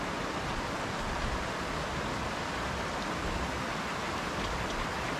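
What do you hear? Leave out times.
Mountain stream rushing over rocks: a steady, unbroken wash of water.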